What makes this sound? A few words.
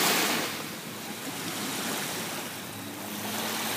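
waves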